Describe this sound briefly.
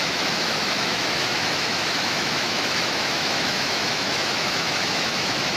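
Waterfall pouring over rock ledges into a pool close by: a steady, unbroken rush of falling water.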